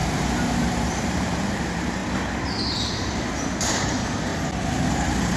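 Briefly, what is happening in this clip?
Go-kart engines running on an indoor track: a steady, loud drone, with a couple of short high squeals and a few sharp knocks.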